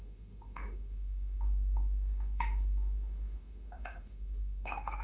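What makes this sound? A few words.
dishes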